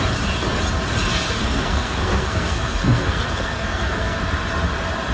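Coaches of a steam-hauled passenger train rolling slowly along the platform, a steady low rumble with a few clicks from the wheels on the rails.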